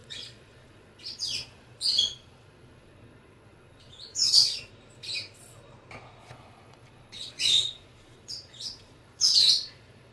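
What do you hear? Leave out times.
A bird chirping in short, irregular high-pitched calls, some single and some in quick pairs.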